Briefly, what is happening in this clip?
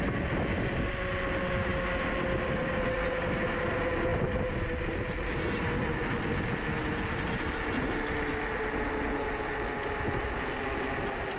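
48 V, 3000 W electric dirt bike motor whining at speed under heavy wind and road noise, its whine falling slowly in pitch as the bike slows.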